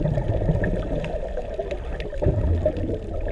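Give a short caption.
Underwater ambience heard through a submerged camera.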